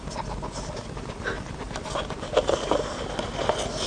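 Miniature dachshund nosing at upturned cups on a carpet and tipping them over, making light scattered taps and rustles.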